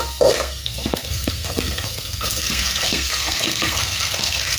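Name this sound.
frying fish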